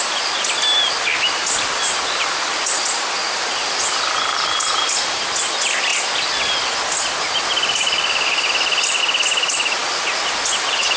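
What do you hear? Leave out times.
Spring hillside ambience: a steady high insect buzz with many quick high ticks, and several birds singing short held and trilled notes.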